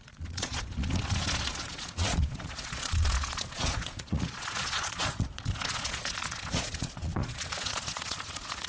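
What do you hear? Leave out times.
Hands squishing and squeezing foam-bead slime, the beads giving off dense crackling and crunching. A low hum sits under the first part.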